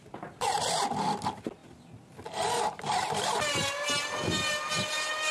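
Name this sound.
electric drill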